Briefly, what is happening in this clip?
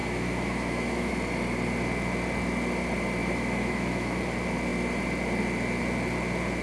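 Steady mechanical hum with a few low tones and a thin, constant high whine.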